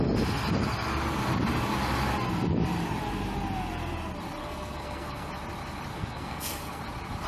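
Caterpillar 3126 7.2 L inline-six turbo diesel of a Freightliner FL70 truck running, with a steady low rumble. A whine falls in pitch over several seconds, levels off and rises again near the end. A short hiss comes just before the end.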